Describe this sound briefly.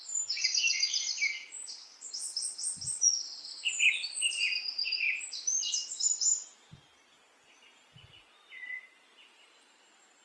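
Several small birds chirping and singing in quick, high-pitched trills that overlap one another, with a couple of short lulls between bouts.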